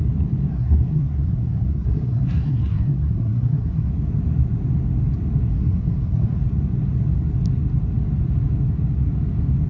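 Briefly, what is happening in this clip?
Steady low rumble of a Boeing 747-400's four Pratt & Whitney PW4056 turbofans and the rushing airflow, heard from inside the cabin behind the wing during the climb after takeoff.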